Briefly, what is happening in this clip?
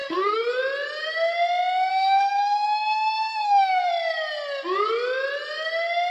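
Mock emergency-alert warning siren wailing in a repeating cycle.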